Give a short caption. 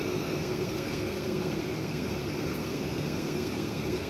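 Samosas deep-frying in hot oil in a kadai: a steady sizzle and bubbling, over a faint steady hum, with a few sharp clinks of a metal slotted spoon against the pan.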